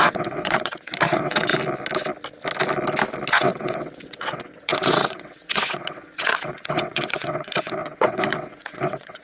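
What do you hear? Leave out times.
Cordless drill backing screws out of a plastic HVAC heater box in short runs, amid a busy, irregular clatter of loose screws and hard plastic being handled.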